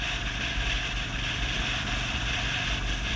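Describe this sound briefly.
Motorcycle engine running steadily at cruising speed, mixed with heavy rushing wind noise on the camera's microphone.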